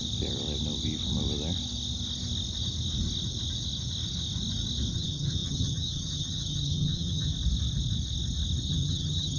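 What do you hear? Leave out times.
Long, low rumbling of thunder that swells and fades several times, over a steady high drone of chirping insects.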